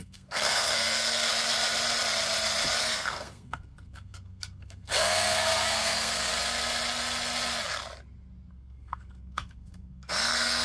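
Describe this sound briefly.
Cordless screwdriver with a TX10 Torx bit unscrewing the case screws of a DeWalt 18V battery pack.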